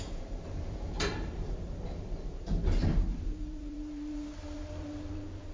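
Thyssen elevator's mechanism in operation: a run of sharp clicks and knocks, as from sliding doors and their lock, then a steady hum that sets in about three and a half seconds in.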